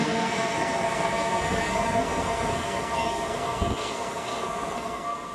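South Western Railway suburban electric multiple unit running along the platform and away, with a steady whine over the rumble of its wheels, slowly fading as it leaves. A single thump about three and a half seconds in.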